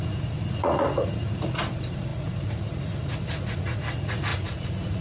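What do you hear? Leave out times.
A spoon and glass jars and bowls clinking and knocking on a kitchen counter while a spoonful of honey is added.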